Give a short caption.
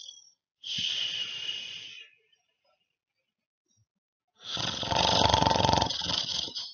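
A man doing a mock snore, as if he had dozed off.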